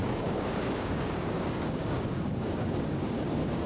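Wind buffeting the camcorder's microphone, a loud, steady low rumble.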